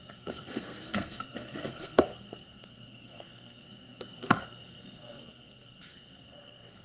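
Sharp clicks and taps of hand tools working on a circuit board while a resistor is being removed. There are a few scattered knocks, the loudest about two and four seconds in, over a steady high thin tone.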